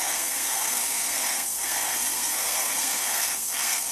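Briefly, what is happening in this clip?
Iwata Eclipse HP-CS airbrush spraying acrylic paint at about 1 bar.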